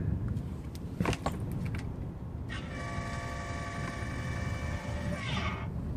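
Electric exhaust cutout valve's motor whining steadily for about three seconds as it drives its butterfly shut, then stopping abruptly. A couple of sharp clicks come about half a second in.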